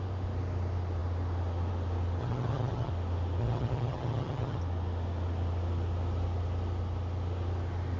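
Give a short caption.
Cessna 182's engine and propeller droning steadily, heard inside the cockpit on a landing approach.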